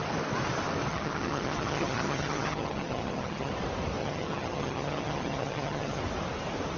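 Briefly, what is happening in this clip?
Shallow creek rushing and splashing over smooth granite slabs in a small cascade: a steady, even rush of water.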